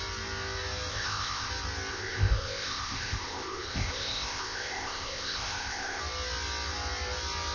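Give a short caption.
Electric dog grooming clippers running steadily as they are worked through a cockapoo's coat, a continuous buzz with a low hum.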